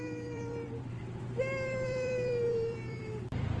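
People giving long, slowly falling 'woooo' calls, two voices overlapping at first, then a single call from about one and a half seconds in, over the steady low hum of the moving zoo train. The sound cuts abruptly about three and a half seconds in to noisier train rumble.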